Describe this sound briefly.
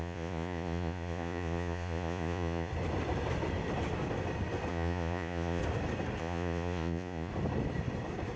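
Loaded BOXN open freight wagons passing close at speed, their steel wheels rumbling and clattering on the rails in a steady, loud wash of noise.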